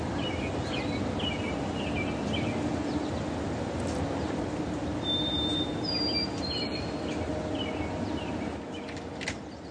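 Outdoor ambience: small birds chirping in short bursts, with a couple of thin whistled notes about five seconds in, over a steady low rumble. The rumble fades near the end.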